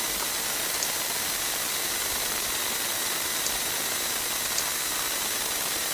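Steady hiss of the recording's background noise, with a few faint, short clicks spread through it, as of a computer mouse clicking through on-screen dialogs.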